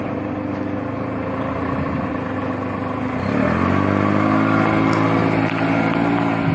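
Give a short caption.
A motor vehicle's engine hums steadily.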